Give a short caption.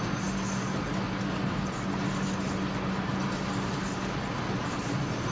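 Electric train running along the track: a steady rumble of wheels on rail with a constant low hum underneath.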